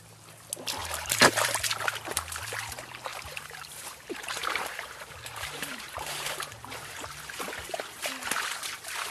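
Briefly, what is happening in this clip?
Footsteps and bodies brushing through leafy forest undergrowth.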